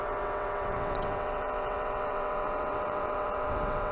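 Mitsubishi HS-U760 S-VHS VCR mechanism running with its capstan spinning, giving a faint, steady, high whirring whine that settles slightly in pitch at first and stops shortly before the end. This whirring is typical of a missing or broken belt in the deck.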